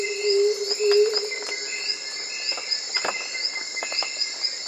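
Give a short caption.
Black-throated coucal calling.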